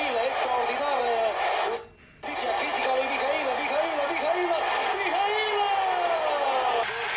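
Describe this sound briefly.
Speech: a man talking steadily, television football match commentary.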